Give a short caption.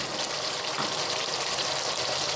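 Curry spice paste frying and sizzling in oil in a non-stick pan, stirred with a wooden spatula that knocks and scrapes against the pan a few times.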